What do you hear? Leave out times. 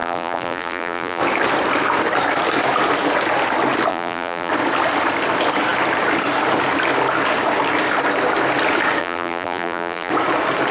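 Dry ice bubbling steadily in water in a cauldron, a continuous fizzing with many small pops as it gives off fog.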